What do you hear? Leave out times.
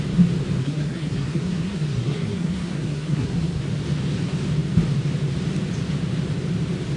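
Steady low room rumble and hum, such as ventilation or equipment noise.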